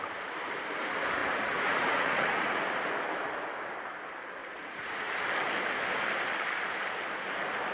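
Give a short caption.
Small waves breaking on a pebble beach and washing up and back over the stones.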